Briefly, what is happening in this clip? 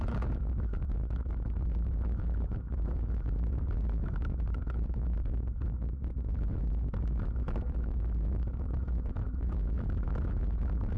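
Mountain bike riding fast down a rocky dirt singletrack: heavy wind buffeting on the mounted camera's microphone.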